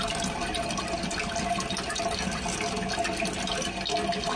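Toilet tank fill valve running, water hissing steadily into the tank with a faint steady whine, as the tank refills. A few light clicks from parts being handled in the tank.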